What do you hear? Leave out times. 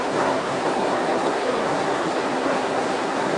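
Muddy floodwater rushing down a desert wadi after heavy rain.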